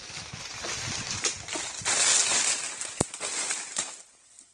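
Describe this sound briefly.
Tree branches and leaves rustling, with many sharp twig-like cracks, as a person climbs through a tree canopy.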